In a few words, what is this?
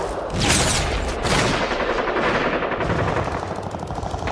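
gunfire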